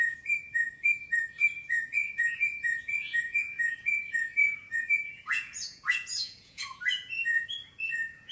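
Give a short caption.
Bare-throated whistler (samyong) singing.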